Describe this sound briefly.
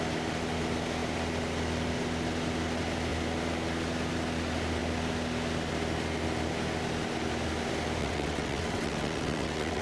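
Light aircraft's piston engine and propeller droning steadily in cruise, with rushing air, heard from inside the cockpit in flight.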